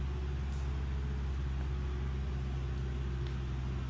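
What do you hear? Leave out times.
Engine of a log truck overloaded with acacia wood, running steadily as it crawls along a dirt forest track: a loud, even, low drone that holds the same pitch throughout.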